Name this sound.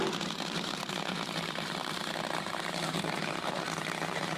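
drag racing car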